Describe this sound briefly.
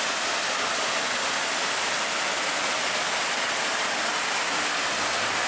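Street traffic ambience in several abruptly cut segments: an even rushing noise with vehicles passing.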